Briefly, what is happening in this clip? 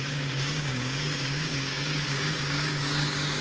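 John Deere hot farm pulling tractor's diesel engine running hard at a steady high pitch while dragging a weight-transfer sled.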